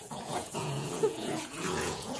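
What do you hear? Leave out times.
Two Pomeranians growling at each other as they tug a cloth between them in a tug-of-war.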